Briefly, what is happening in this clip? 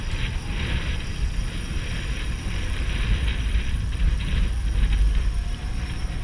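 Wind buffeting the microphone as a steady low rumble, mixed with the road noise of a Rans Seavo recumbent tandem bicycle rolling along at speed.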